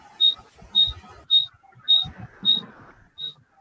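A short, high-pitched pip repeating evenly, a little under twice a second, six times; the last pip comes a beat later and is fainter.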